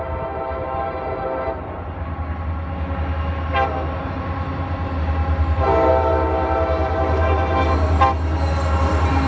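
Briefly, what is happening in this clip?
CSX freight locomotive's air horn sounding several long blasts as the train approaches a road grade crossing, over a steady low rumble.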